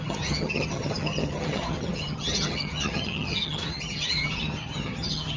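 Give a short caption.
Several caged canaries chirping in short, high notes all through, with wings fluttering as they flit between perches and a few sharp clicks.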